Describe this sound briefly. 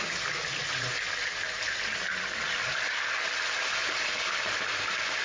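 Whole flatfish frying in hot oil in a wok, making a loud, steady sizzle.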